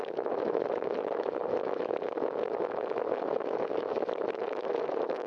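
Steady rolling noise from a bicycle riding on wet asphalt: tyre hiss and wind on the bike-mounted camera, with a fine crackle throughout.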